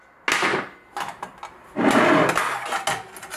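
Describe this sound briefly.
Steel armour plates clinking, clanking and scraping as they are handled and worked on a metal bench.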